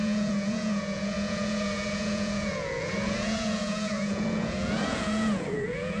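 Five-inch FPV freestyle quadcopter (iFlight Nazgul Evoque) in flight: its brushless motors and propellers make a steady multi-tone buzz whose pitch wavers up and down. Near the end the pitch drops sharply, then climbs back.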